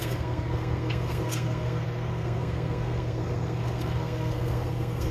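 Steady low hum of room noise, with a few faint rustles of a paperback picture book's pages being handled.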